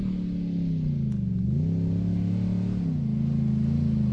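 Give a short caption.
A 4WD vehicle's engine running under load, its pitch dipping and climbing back again several times.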